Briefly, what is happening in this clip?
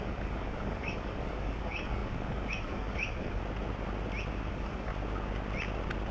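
Small birds calling with short, high chirps, repeated at irregular intervals and often in quick runs.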